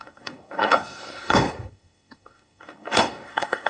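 Rubberized pad being peeled off the underside of an Ember mug charging coaster: a rasping peel about a second in that ends in a sharp click, then another sharp click and a few lighter clicks near the end as the coaster is handled.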